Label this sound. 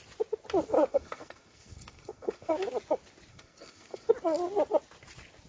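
chicken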